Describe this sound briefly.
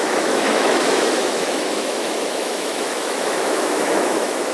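Ocean surf breaking on a sandy beach.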